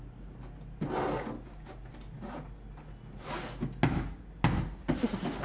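A packed suitcase being pressed and forced shut: scraping and rustling as weight goes onto it, two sharp knocks a little after four seconds in, then a quick run of short scrapes.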